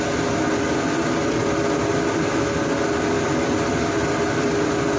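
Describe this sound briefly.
Lidded pots steaming on a gas stove, with a steady sound of liquid boiling under the lids.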